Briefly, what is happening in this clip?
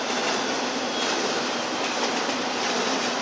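BNSF intermodal freight train's double-stack container cars and trailer flatcars rolling past steadily, a constant loud rush of steel wheels running on the rails.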